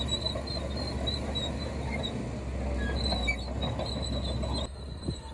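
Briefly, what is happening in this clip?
Small crawler bulldozer's diesel engine running under load as it pushes dirt and rocks, with the steel tracks clanking and a wavering high squeal throughout.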